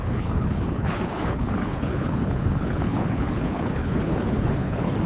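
Wind rushing over the microphone of a mountain bike's helmet camera as the bike descends a paved road at speed, mixed with the rumble of its tyres on the asphalt.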